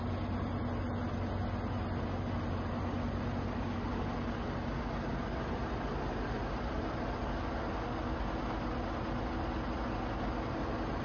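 Heavy truck engine idling steadily: an even, unbroken running sound with a low hum.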